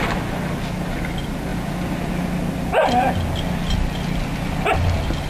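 Siberian husky barking twice, two short sharp barks about two seconds apart, over a steady low hum, with low rumbling thumps near the end.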